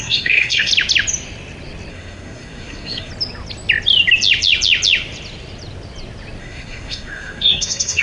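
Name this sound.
songbird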